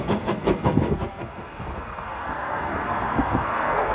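Steam locomotive working toward the camera, its exhaust beats coming quickly and evenly, about six a second. About a second in the beats fade, and a steady rushing noise grows louder toward the end.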